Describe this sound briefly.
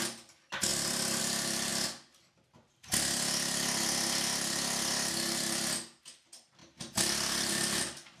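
Harbor Freight medium-barrel pneumatic air hammer with an angled scaling chisel, hammering rapidly as it chips plaster off a concrete-block wall.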